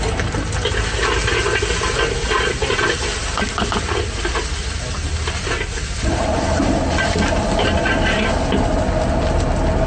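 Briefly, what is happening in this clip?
Stir-frying in a large wok: a metal spatula scraping and clanking against the pan in quick irregular strokes, over sizzling and a steady low rush from the gas burner.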